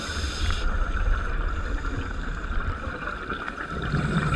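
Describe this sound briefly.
Underwater ambience heard through a diver's camera: a steady hiss and low rumble.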